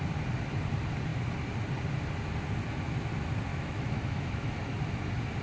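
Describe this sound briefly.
Steady road and engine rumble of a moving car heard from inside its cabin.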